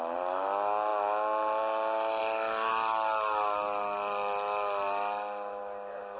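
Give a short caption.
Engine and propeller of a radio-controlled Staggerwing biplane model at takeoff power.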